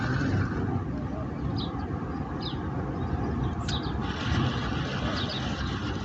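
Steady low outdoor rumble, like wind on the microphone or distant traffic, with a few short high chirps, about one and a half, two and a half and three and a half seconds in.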